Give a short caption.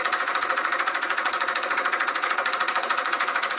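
Sankyo Dualux 1000 8mm film projector running, its film-advance mechanism making a rapid, even clatter.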